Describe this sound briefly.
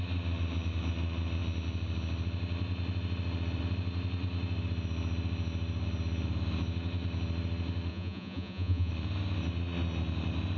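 DJI F450 quadcopter's electric motors and propellers running steadily, heard close up from on board, with a constant high thin whine. The pitch wavers slightly now and then as the throttle changes.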